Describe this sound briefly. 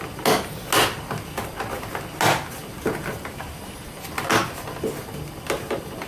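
Irregular plastic clicks and knocks as the bottom cover panel of an Acer Aspire 5680 laptop is pressed and snapped back into place by hand.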